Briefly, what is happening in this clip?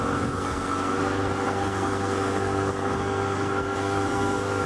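Motorboat engine running steadily at speed while towing an inflatable tube, over a steady rush of water and wake.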